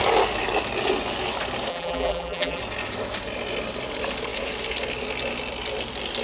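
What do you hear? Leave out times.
N gauge Graham Farish Stanier 8F model locomotive running, its small electric motor whirring steadily with a fine rattle of wheels on the track.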